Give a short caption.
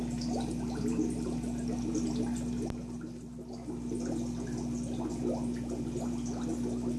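Air-driven aquarium sponge filter bubbling and gurgling continuously over a steady electric hum from the air pumps.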